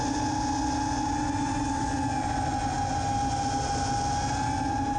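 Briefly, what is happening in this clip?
Armattan Rooster 5-inch FPV racing quad's T-motor F40 III 2400kv motors and Dalprop T5045C tri-blade props humming steadily, heard from the camera on the quad, the pitch drifting slightly up and down with throttle, over a low rumble of wind on the microphone.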